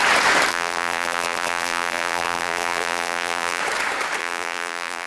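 Concert audience applauding, fading out gradually.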